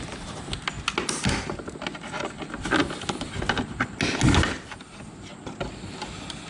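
Small flat screwdriver prying plastic mirror glass out of a 2008 Jeep Grand Cherokee's power side-mirror housing: scattered plastic clicks and taps, with a cluster of sharper snaps about one and a half seconds in and the loudest snap about four and a half seconds in as the glass pulls free of its mount.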